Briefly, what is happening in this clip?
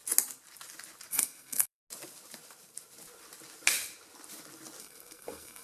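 Several guinea pigs gnawing and crunching on a whole pumpkin: irregular sharp chewing clicks and scrapes.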